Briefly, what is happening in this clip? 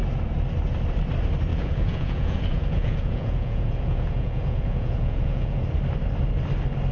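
Cabin noise of a moving city bus: the engine's steady low drone under road and tyre noise, with a few brief sharp clicks from the fittings.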